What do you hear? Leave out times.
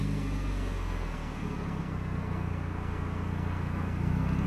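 Mazda MX-5 (first-generation Miata) four-cylinder engine running through a freshly fitted stainless centre pipe and back box. It idles and is blipped repeatedly.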